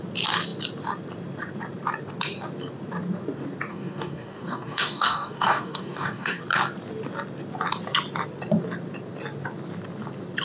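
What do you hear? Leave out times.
Close-up chewing and crunching of crisp raw vegetables, sharp crunches coming in clusters with pauses between, over a steady low hum.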